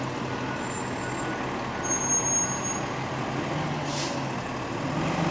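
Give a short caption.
Freightliner-chassis Labrie Expert Helping Hand automated side-loader garbage truck revving its engine as it pulls off.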